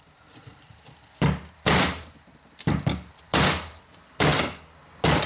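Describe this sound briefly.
A whole coconut on a concrete floor struck again and again with a hatchet to crack its hard shell.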